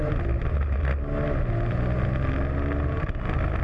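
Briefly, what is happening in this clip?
A heavily modified twin-turbo V6 Nissan GT-R engine is held at about 5000 rpm on launch control.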